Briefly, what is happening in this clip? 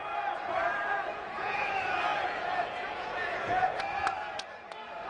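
Many spectators and coaches talking and shouting over one another throughout.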